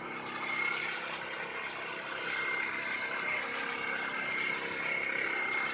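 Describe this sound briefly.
Backpack mist blower's two-stroke engine and fan running steadily at high speed with a constant high whine, blowing out mung bean seed.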